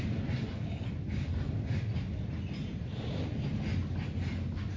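Indian Railways goods train of open wagons and steel-coil flat wagons rolling past: a steady low rumble of steel wheels on the rails, with recurring clicks from the wheels.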